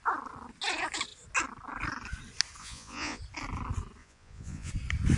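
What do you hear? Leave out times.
Pomeranian puppies play-fighting, with short puppy growls and yaps.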